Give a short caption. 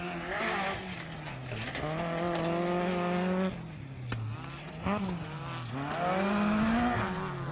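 Peugeot 206 rally car's engine revving hard on a dirt stage, its pitch climbing and dropping again and again with gear changes and lifts off the throttle.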